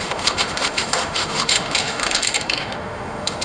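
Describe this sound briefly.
A T40 Torx screwdriver working a bolt loose from a motorcycle's factory rearset.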